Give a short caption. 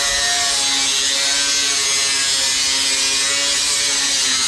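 Cordless drill driving screws into metal roofing tin.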